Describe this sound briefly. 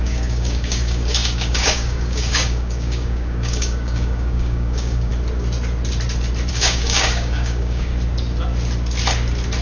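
Foil wrappers of Panini Donruss Optic basketball card packs being torn open and crinkled by hand, with the cards handled and flicked through.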